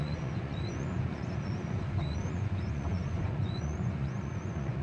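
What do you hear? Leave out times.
Nissan QX's 3.0-litre V6 running at about 3,500 rpm at motorway speed, heard inside the cabin as a steady engine drone mixed with road and wind noise.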